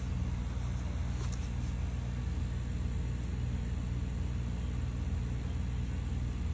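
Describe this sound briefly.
Steady low mechanical hum in the background.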